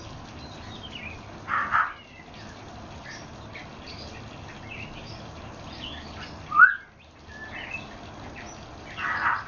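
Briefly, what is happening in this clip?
Caged songbirds chirping and twittering, many short high notes throughout.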